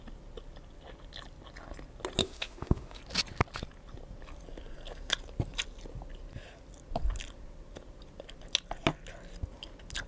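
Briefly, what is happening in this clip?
A person eating instant noodles and enoki mushrooms: noodles slurped into the mouth and chewed, with many short wet mouth clicks and smacks.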